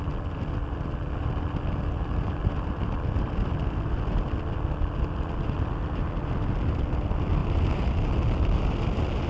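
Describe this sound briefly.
Rotax 582 two-stroke twin of a microlight trike running steadily in flight, mixed with heavy wind rush on the microphone.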